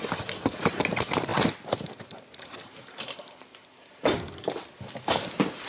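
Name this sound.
wiring connector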